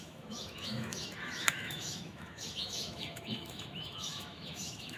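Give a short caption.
A flock of house crows calling now and then, in short caws, while they feed together, mixed with scattered high chirps from smaller birds.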